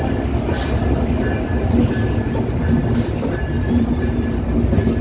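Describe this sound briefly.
Bangladesh Railway diesel locomotive hauling the Banalata Express intercity train, pulling slowly into the station along the platform.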